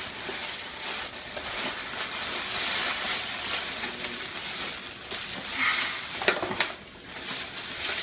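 Tissue paper rustling and crinkling as it is pulled out of a glossy gift bag, with a few sharper crackles.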